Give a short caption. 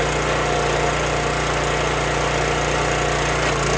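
Small gas engine of a hydraulic log splitter running steadily while the wedge splits firewood, with occasional sharp cracks and knocks as the wood splits apart and pieces are handled.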